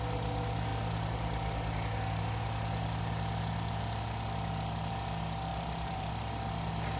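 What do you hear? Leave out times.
Split firewood pieces knocking as they are tossed onto a pile, over an engine running outside.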